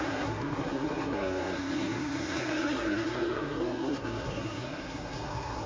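Modified C6 Corvette's V8 pulling hard at full throttle, heard from inside the cabin, its pitch climbing steadily through each gear with two quick upshifts, about a second in and about four seconds in.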